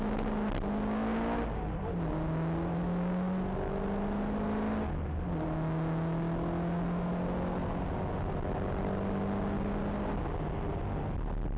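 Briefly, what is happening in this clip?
Historic rally car's engine at full stage pace, heard from inside the cabin, loud and harsh. It holds a steady pitch, drops back when the driver lifts.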